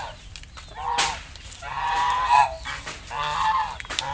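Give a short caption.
Flock of domestic geese honking.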